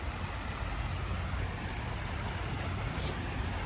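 Steady low outdoor rumble with an even hiss above it, such as wind and distant traffic give on a phone microphone.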